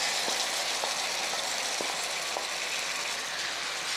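Marinated beef strips frying in hot oil in a nonstick pan, a steady sizzle as the wet meat has just gone in, with a few light taps of a wooden spatula on the pan.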